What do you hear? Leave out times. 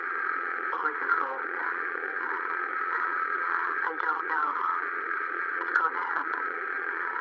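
A poor-quality recording of a telephone call: voices heard through a narrow, tinny phone line, hard to make out, under steady hiss and a few constant whining tones from the line.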